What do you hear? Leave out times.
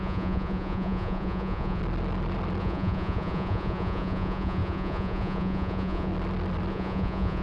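Engine of a snow-plowing vehicle running steadily while it pushes snow, loud and close to the microphone, its pitch shifting slightly a few times.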